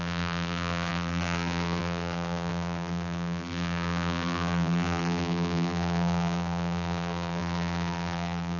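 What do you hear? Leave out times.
Road traffic passing.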